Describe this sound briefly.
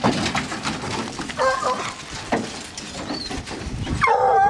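Bear-hunting hounds barking and bawling from the truck's dog boxes: several short barks.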